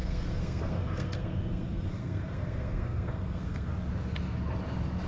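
Steady low rumble of wind buffeting the microphone outdoors, with a few faint high clicks.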